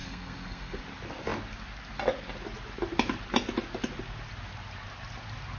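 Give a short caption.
Roasted peanuts poured from a plastic tub into the plastic bowl of a manual food chopper.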